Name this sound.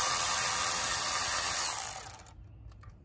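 cordless ratchet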